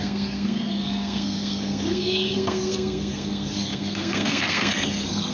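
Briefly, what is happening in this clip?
Hands handling a paper colour card and an open metal pencil tin.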